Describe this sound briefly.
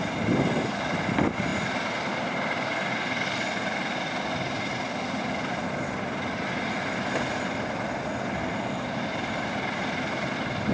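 Bombardier Dash 8 Q400 turboprop airliner taxiing, its engines and six-bladed propellers running with a steady drone and a high whine.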